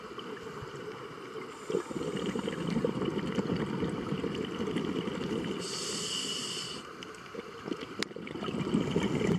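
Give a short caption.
Scuba diver breathing through a regulator underwater: a short hissing inhale.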